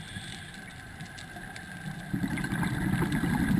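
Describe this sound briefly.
Scuba diver breathing underwater through a regulator.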